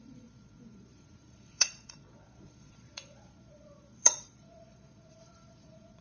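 A metal fork clinking against a porcelain plate while cutting a slice of chocolate cake: two sharp clinks about two and a half seconds apart, with a fainter tap between them.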